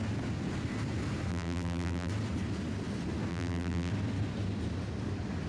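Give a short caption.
Norfolk Southern H70 local freight train of covered hopper cars rolling steadily past.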